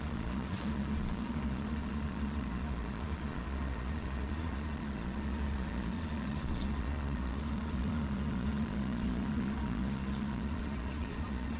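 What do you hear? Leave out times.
Scania OmniLink city bus under way, heard from inside.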